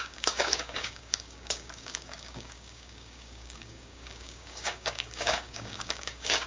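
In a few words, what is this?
slime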